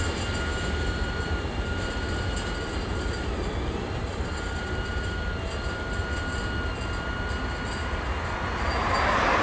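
Freight train's rear cars rolling away on the rails: a steady low rumble with a thin high tone that comes and goes. A rush of noise swells near the end, then everything fades out.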